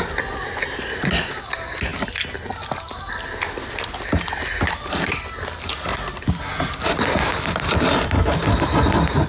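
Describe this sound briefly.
Steak knife and fork clinking and scraping on a dinner plate while cutting a T-bone steak, with chewing between the clinks.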